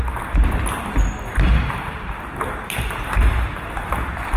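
Table tennis rally: the celluloid ball clicking off bats and table, a few sharp hits roughly a second apart, the loudest coming with low thuds, then a few lighter ticks as play stops.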